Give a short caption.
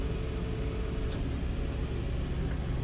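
Claas Dominator Mega 208 combine harvester's diesel engine running steadily, heard from the cab.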